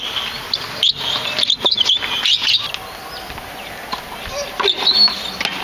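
Tennis rally on a hard court: sharp pops of a racket striking the ball and the ball bouncing, several in a row, with birds chirping in the background.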